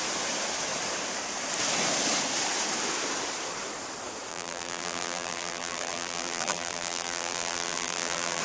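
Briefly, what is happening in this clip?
Small waves breaking and washing up at the water's edge, a steady hiss.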